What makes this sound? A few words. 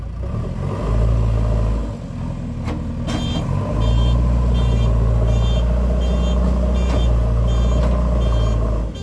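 backhoe loader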